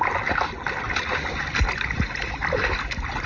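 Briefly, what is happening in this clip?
Shallow seawater lapping and sloshing close to the microphone, over a low wind rumble.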